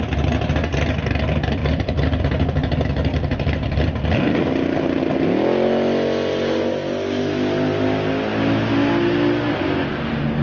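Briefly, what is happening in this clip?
Drag-strip car engine noise.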